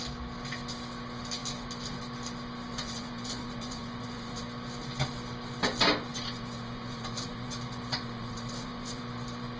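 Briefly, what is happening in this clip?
Microwave oven running with a steady low hum while a capacitor burns inside it with green flames, giving scattered sharp crackles and pops.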